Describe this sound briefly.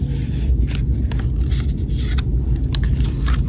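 Pages of a hardcover picture book being handled and turned: soft paper rustles and a few small clicks over a steady low background hum.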